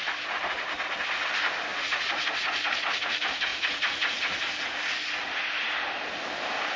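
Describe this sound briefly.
High-velocity pet blaster dryer running, a steady rush of air with a motor hum underneath, swelling and fading as the nozzle moves over a large dog's coat.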